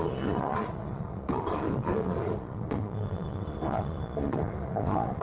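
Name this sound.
wooden spatula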